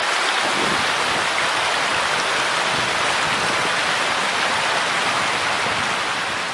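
Steady rushing of water, an even hiss with no rhythm or tone, easing off slightly near the end.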